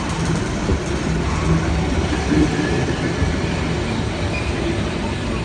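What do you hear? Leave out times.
A Randen (Keifuku Electric Railroad) single-car electric tram pulls slowly into the platform. Its motor and wheel rumble grows steadily louder as it comes alongside, with a couple of sharp clicks from the wheels on the track.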